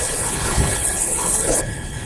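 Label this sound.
water spray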